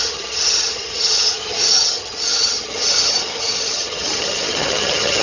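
Accuturn brake lathe resurfacing a brake drum: the cutting bit scrapes across the spinning drum's surface with a hissing, rasping sound that swells and fades a little under twice a second, over the lathe's steady running hum.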